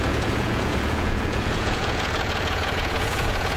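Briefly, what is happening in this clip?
Tractor engines running steadily under load: a small vintage tractor, chained in front, helps a larger tractor pull a potato harvester through the soil.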